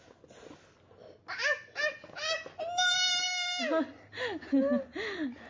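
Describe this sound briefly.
A child blowing up a latex balloon.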